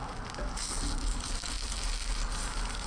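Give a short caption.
Egg sizzling and crackling on a hot porcelain-coated cast iron griddle plate.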